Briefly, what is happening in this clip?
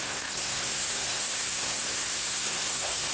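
Steady high sizzling hiss of food frying in a pan on the hob.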